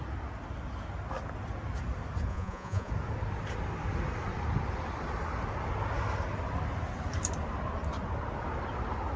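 Steady low rumble of outdoor background noise, with passing road traffic, and a few faint clicks scattered through.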